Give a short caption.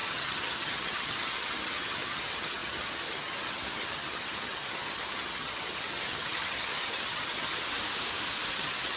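Water pouring from a spout and splashing into a stone basin, with a heavy low rumble.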